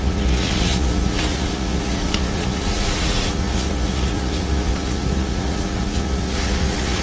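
Steady electrical hum and low rumble of background noise, with a few soft swishes of a large calligraphy brush dragging across paper.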